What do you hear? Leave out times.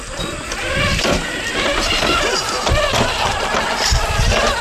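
RC rock crawlers' Hobbywing Fusion SE 1800 brushless motors whining in short spurts as the trucks crawl, over a low rumble, with scattered sharp knocks of the trucks on the terrain.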